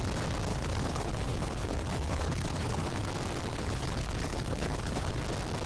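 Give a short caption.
Harsh noise wall: a loud, dense wall of distorted static spread evenly from deep rumble to high hiss, with no rhythm, pitch or change.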